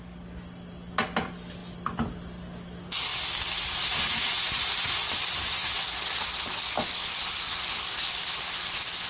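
Ground pork in a lightly oiled frying pan: a few sharp knocks of a spoon against the pan, then about three seconds in a loud steady sizzle starts suddenly as the meat fries, with occasional light taps of a wooden spatula stirring it.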